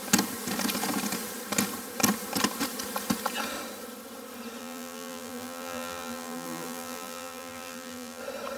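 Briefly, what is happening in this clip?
Package honey bees buzzing in a steady hum as they are shaken from a plastic package cage into a hive box.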